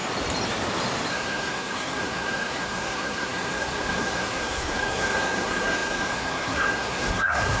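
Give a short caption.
Steady wash of sea surf and wind with faint, scattered bird chirps.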